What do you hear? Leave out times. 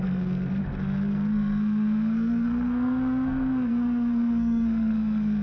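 Racing motorcycle engine running steadily at moderate revs, its pitch slowly rising and falling with the throttle.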